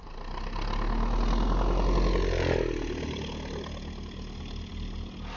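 Single-engine Cessna 172 propeller plane passing low overhead at full power during a banner pickup. Its engine and propeller noise swell to a peak about two seconds in, drop in pitch as it goes by, then fade.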